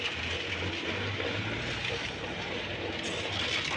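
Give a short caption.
Building-site ambience: a steady low hum under a constant outdoor haze.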